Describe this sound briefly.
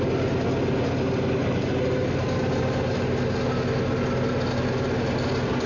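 Inside an ET2M electric multiple unit.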